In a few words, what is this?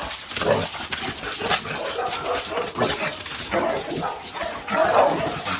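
dog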